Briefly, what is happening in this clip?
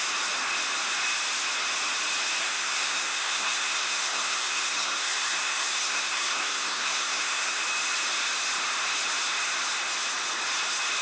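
MiG-29KUB's twin Klimov RD-33MK turbofans whining steadily with a high tone.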